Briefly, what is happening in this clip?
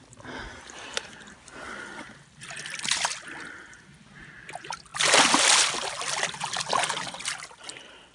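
A pike splashing in shallow ditch water as it swims off. There are several splashes.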